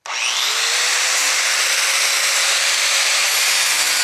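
Corded angle grinder on a mower blade sharpening jig switched on about a quarter second in. Its whine rises quickly as the motor spins up, then it runs steadily at full speed with a loud hiss.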